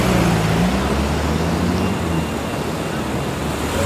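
Steady car engine and road noise, a low hum.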